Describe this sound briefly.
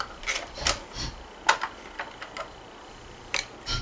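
Scattered small clicks and plastic taps as a screwdriver undoes the screw of a toy RC dump truck's plastic battery compartment cover and the cover is lifted off.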